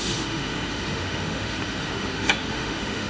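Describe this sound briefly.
TIG welding arc on 1.5 mm brass at 100 amps under shielding gas.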